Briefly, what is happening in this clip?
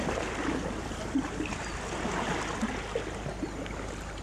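Water sloshing and swishing as an elephant wades through a pond, an uneven noise that swells and eases.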